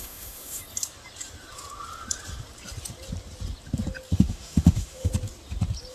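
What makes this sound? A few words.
horse hooves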